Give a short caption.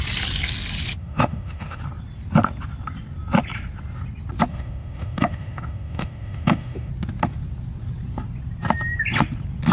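Dry rice pouring out of a plastic bag into a mess tin, a soft rustling hiss that fades.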